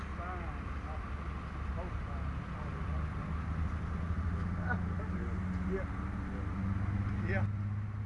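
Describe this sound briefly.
A vehicle engine idling steadily, heard as a low even hum, with faint voices talking in the background.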